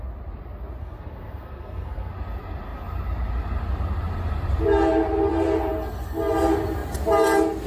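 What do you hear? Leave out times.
Norfolk Southern freight train led by GE Dash 9-44CW and ES44AC diesel locomotives approaching, its low rumble growing steadily louder.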